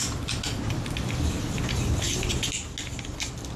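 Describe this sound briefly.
Irregular light metallic clicks, ticks and scraping as the conical front retainer of a Schneider Xenon 50mm f/1.9 lens is unscrewed by hand with a friction tool, metal parts shifting against each other.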